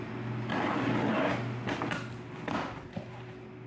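A cardboard shipping box opened by hand: a rasping tear of cardboard about a second in, then several sharp knocks and taps as the flaps are pulled open.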